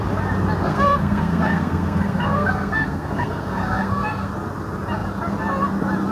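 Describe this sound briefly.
A flock of Canada geese honking, many short calls overlapping one another throughout.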